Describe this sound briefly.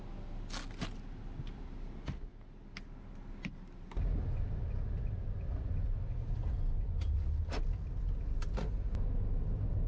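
A few sharp clicks and knocks as a drink bottle is handled over a plastic cooler box.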